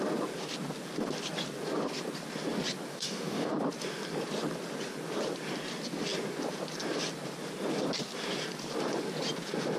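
Footsteps of hikers walking on a muddy dirt trail, a step about every half second, with rustling and a few sharp clicks from gear being carried.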